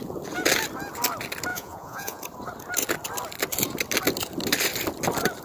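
A flock of geese flying over, honking over and over, with crunching footsteps on snow.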